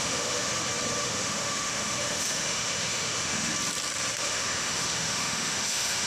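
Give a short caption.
Mudd Ox Ven38 amphibious tracked ATV running steadily as it drives on Adair tracks through a flooded swamp trail.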